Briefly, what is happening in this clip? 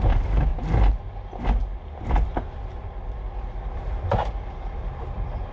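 Steady low rumble inside a parked car's cabin, broken by a handful of sharp knocks and clicks.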